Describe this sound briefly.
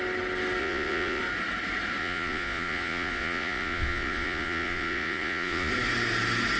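A solid carbide end mill in the driven tool unit of a CLX 350 CNC lathe, milling a tool-steel workpiece under coolant. A steady machine whir carries a humming tone that comes in three stretches and drops out between them.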